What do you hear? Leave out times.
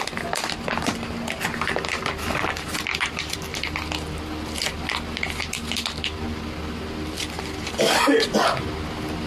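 Foil food pouch crinkling and crackling in bursts as it is squeezed and its sauce and meat are pushed out over rice.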